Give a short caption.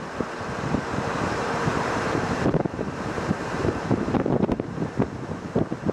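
Wind buffeting the microphone in irregular gusts over the steady noise of a vehicle moving along a paved road.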